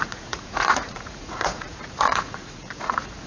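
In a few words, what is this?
footsteps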